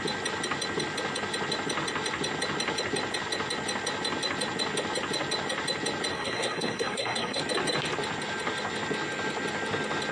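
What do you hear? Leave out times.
Knee mill spindle turning a boring head with a carbide single-point tool, taking a light first boring cut in a cement mixer's yoke journal: the tool only just touches the bore, giving a fast, even ticking over the mill's running hum.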